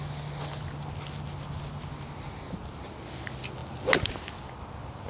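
A mid iron striking a golf ball off range turf: one sharp crack about four seconds in, followed by a couple of faint clicks.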